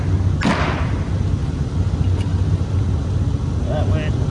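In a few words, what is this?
hammer blows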